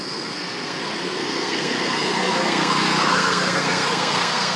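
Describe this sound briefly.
Steady high-pitched insect drone of a tropical woodland.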